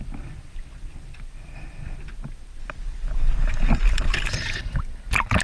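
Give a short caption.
Water splashing and sloshing close to a diver's camera at the side of a small aluminium boat.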